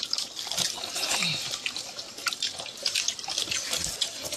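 Scattered small wet clicks and smacks of people chewing and eating rice with their fingers, coming at an irregular pace.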